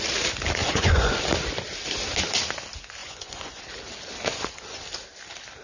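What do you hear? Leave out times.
Footsteps crunching on dry leaf litter and brushing through forest undergrowth: scattered crackles and rustles.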